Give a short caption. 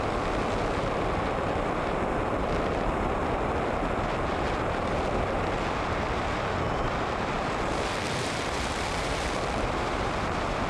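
Onboard sound of an Easy Star 2 RC model plane in flight: a steady rush of airflow over the camera, with the hum of its electric motor and pusher propeller.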